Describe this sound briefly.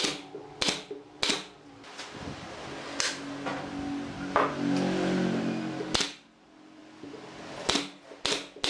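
Pneumatic nail gun firing nails into a wooden frame.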